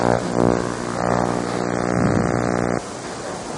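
A steady buzzing hum with many even overtones, unchanging in loudness, that cuts off abruptly about three seconds in.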